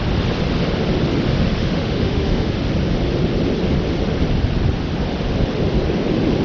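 Strong wind blowing across the microphone, a steady low rumble, with surf breaking on the beach behind it.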